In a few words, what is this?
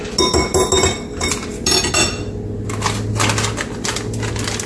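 dishes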